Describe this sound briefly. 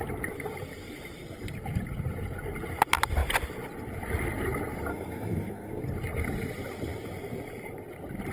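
Scuba regulator exhaust bubbles rumbling and gurgling, heard underwater through a camera housing.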